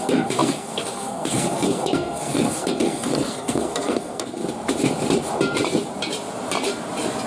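Metal ladle clanking and scraping rapidly and irregularly against a steel wok as flat rice (pho) noodles are stir-fried, with a steady hiss of frying underneath.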